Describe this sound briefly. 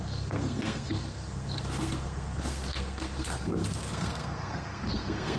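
Clear plastic food tub being handled and its lid fitted and turned: irregular light clicks and knocks of plastic, some against a wooden table top.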